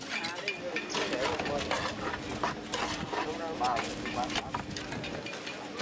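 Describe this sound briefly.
Several people talking at once in the background, with scattered short knocks and clicks and a faint steady hum.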